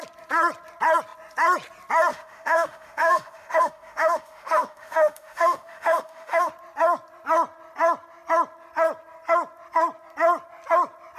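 A coonhound barking in an even, steady rhythm of about two barks a second. This is the repeated bark a hound gives at a tree where it has a raccoon.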